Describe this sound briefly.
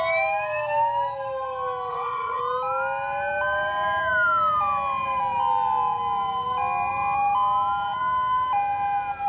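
Sirens of a police-escorted motorcade with an ambulance passing.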